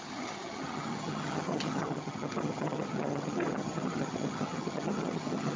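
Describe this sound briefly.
Outdoor condenser unit of a Bryant 561CJ048 central air conditioner running: a steady electrical hum.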